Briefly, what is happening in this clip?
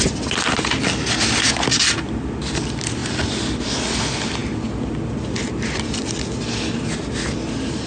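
Rolled diamond painting canvas and its plastic protective film crinkling and rustling as they are handled and unrolled.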